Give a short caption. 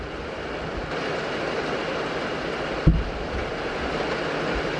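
Rain falling steadily on a goat shed's metal roof.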